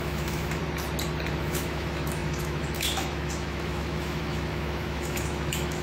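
A monkey eating pieces of fruit: scattered small wet clicks and smacks of chewing, one sharper about halfway through, over a steady low electrical hum.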